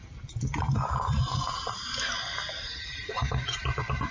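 Coca-Cola poured from a can into a glass with a steady fizzing hiss, followed a second or so later by short clicks and slurps as it is sipped from the can.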